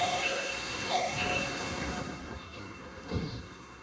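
JR Central 311 series train's doors closing: a sudden burst of air hiss from the door engines lasting about two seconds, with a two-note chime that sounds twice in the first second and a half.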